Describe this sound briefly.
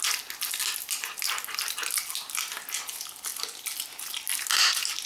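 Weimaraner puppy chewing a raw chicken wing held in a hand: wet gnawing with many irregular crunches as the bone and gristle crack between its teeth.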